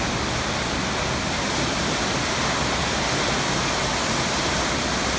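Atlantic surf breaking over rocky reefs and washing against shore rocks: a steady rush of water with a deep low rumble.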